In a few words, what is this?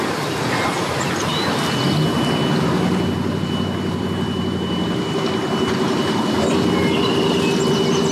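engine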